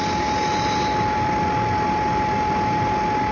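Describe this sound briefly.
Metal lathe running with a steady whine while its cutting tool turns down a metal rod.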